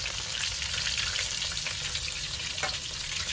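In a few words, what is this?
frying fish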